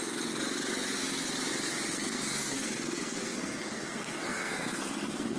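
A motorbike engine running steadily, with road traffic, and a short louder bump near the end.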